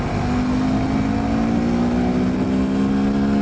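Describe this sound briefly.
2018 Honda Grom's 125 cc single-cylinder engine pulling under throttle with a deep rumble.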